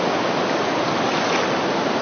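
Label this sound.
wind and water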